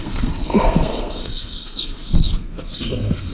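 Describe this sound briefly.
A freshly landed murrel (snakehead) flapping on grass and being handled while the spoon lure is worked out of its mouth: soft rustling and a few scattered knocks.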